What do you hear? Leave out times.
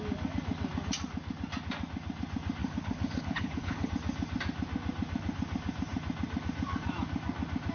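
Small stationary engine on a water-well drilling rig running steadily with an even, rapid thumping beat. A few sharp knocks cut through it.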